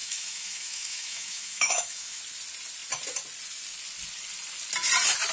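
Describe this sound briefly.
Tofu cubes, garlic and scallions sizzling in oil in a honeycomb-textured wok.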